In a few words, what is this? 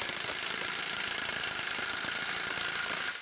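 impact wrench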